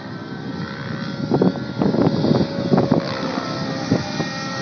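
Nitro-engined T-Rex 700N RC helicopter in the air during an inverted autorotation attempt: its engine gives a steady tone under rotor noise, getting louder as it descends. Irregular low thumps come in from about one and a half seconds in.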